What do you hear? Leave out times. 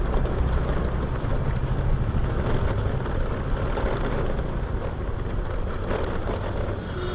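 Wind rumble on a helmet-mounted action camera, mixed with a Hero Maestro scooter running along at riding speed.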